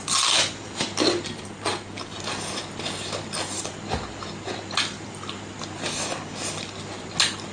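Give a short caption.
Close-up eating sounds of a person chewing pork curry and rice.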